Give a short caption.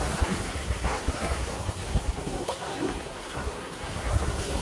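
Wind buffeting the microphone in uneven gusts over the rush of water along an Alberg 30 sailboat's hull as it sails along.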